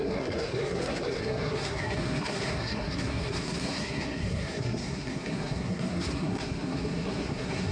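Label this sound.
train horn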